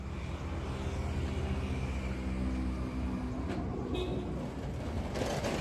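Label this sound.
rolling shutter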